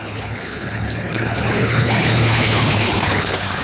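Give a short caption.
Pickup truck driving past close by.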